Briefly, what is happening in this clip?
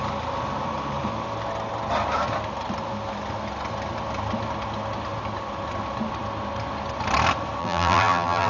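Off-road trial jeep's engine running low.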